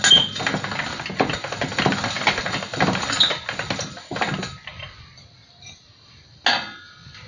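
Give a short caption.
Homemade hand-cranked sheet-metal slip roll being worked, with sheet metal being rolled through its steel rollers. Sharp metal clanks, the first one ringing.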